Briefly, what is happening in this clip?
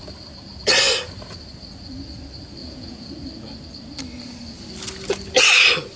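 A steady high-pitched insect trill.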